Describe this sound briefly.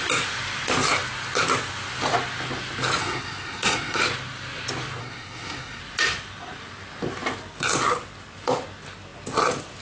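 A spatula scraping and knocking against a metal kadai as a dry eggplant-and-coconut stir-fry (brinjal thoran) is stirred.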